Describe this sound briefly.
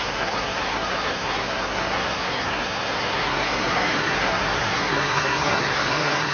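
Steady rushing noise of gale-force wind on the microphone, with a faint low hum underneath.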